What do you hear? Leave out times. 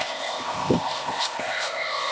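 Radio-controlled model speedboat engines running at speed, a high whine whose pitch rises and falls with throttle and turns, with sharp slaps and splashes as the hulls hit the water.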